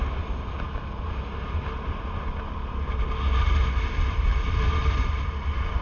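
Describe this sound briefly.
Motorcycle riding along a highway: wind rushing over the microphone over the steady running of the engine, with louder swells a few times as oncoming vehicles pass.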